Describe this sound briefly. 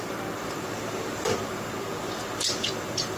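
Sharp knocks and clicks of hand tools and fittings as the water lines are hooked up at the top of a water heater.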